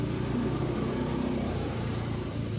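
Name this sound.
vehicle engine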